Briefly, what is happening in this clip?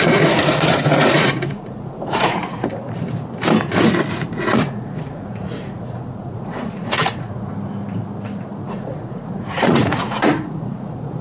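Square steel tubing being slid and shifted on a steel work table.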